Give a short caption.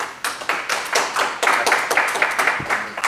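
A small seated audience clapping in welcome.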